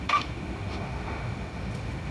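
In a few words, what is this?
wood chopping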